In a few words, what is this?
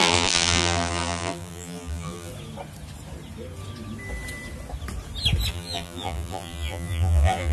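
chicken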